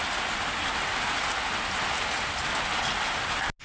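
Crickets frying in oil in a metal wok, a steady sizzle that cuts off abruptly near the end.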